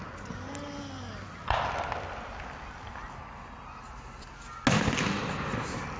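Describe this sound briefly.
Fireworks shells bursting in the sky.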